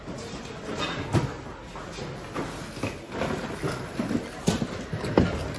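Irregular knocks and clatter of mixed second-hand goods being handled and shifted in a large plastic bin, the strongest knocks about a second in and near the end.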